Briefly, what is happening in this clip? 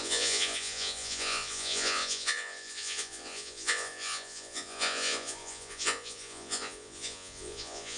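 Cumin seeds and whole spices sizzling and crackling in hot ghee in a stainless-steel pressure cooker while a steel ladle stirs them, scraping and clinking against the pot: the tempering being roasted.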